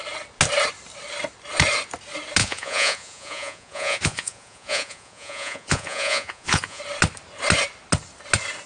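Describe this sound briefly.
Small hatchet working a thin stick of wood.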